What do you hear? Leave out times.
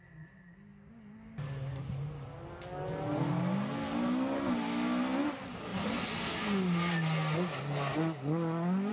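Millington Diamond four-cylinder rally engine revving hard, its pitch climbing and falling back over and over as the car is driven through the gears at full stage pace.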